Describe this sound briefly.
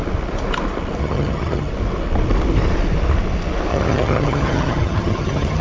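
Mountain bike riding along a dirt trail: steady wind buffeting the microphone over tyre and trail rumble.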